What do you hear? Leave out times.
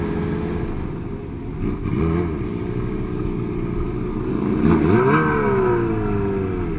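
Motorcycle engine heard from the rider's own bike while riding in traffic, its pitch climbing and dropping back again and again as it accelerates and shifts through the gears, over a steady rush of wind and road noise.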